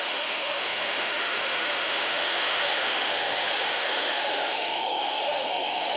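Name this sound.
hair dryer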